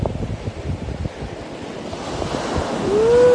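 Steady rushing noise that grows louder, with a person's voice drawing out one long note for about a second near the end.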